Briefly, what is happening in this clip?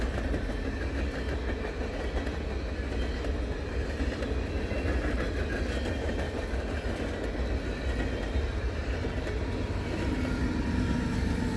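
Canadian Pacific grain train's covered hopper cars rolling past, a steady loud rumble and clatter of steel wheels on the rails.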